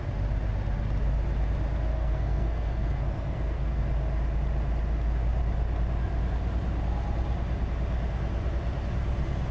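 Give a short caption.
Semi-truck's diesel engine running with low, steady cab rumble while the truck rolls slowly.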